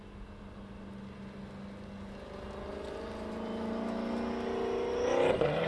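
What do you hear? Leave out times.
Tuned BMW M6 F13's 4.4-litre twin-turbo V8, 812 hp in Stage 2+ form, revving up hard as it drives past.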